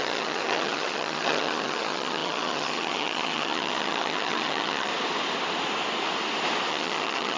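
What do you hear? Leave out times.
Swollen river in flood rushing past, a steady, unbroken noise of fast, turbulent brown water breaking over rapids.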